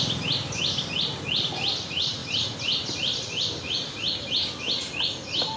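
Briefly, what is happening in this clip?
Birds chirping.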